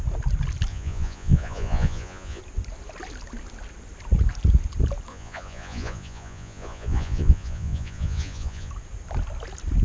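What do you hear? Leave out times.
Kayak paddle strokes splashing and dripping in river water, with low rumbles of wind and handling on the microphone.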